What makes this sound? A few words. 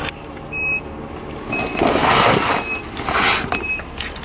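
car chime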